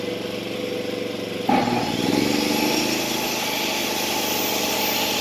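Predator 8750 inverter generator engine idling, then a table saw is switched on a little under one and a half seconds in. The saw motor starts with a sudden jump in level and spins up to a steady high whine, drawing a starting inrush of about 38 amps from the generator.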